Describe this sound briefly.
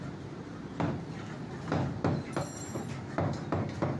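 Cleaver chopping fresh lamb on a wooden log chopping block: a series of irregular sharp chops, about a dozen.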